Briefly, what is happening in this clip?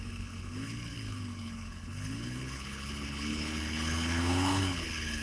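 Polaris RZR side-by-side's engine, heard from inside the cab while driving.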